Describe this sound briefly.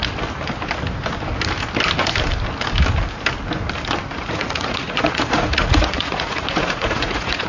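Heavy rain falling, with a dense, irregular stream of sharp ticks from drops striking a hard surface close by. A few brief low rumbles come and go underneath.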